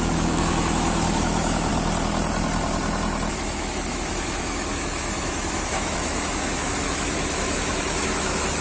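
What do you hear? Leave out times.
Tractor-powered Jangeer thresher running steadily under load, with the drum and fan rumbling and hissing as crop passes through.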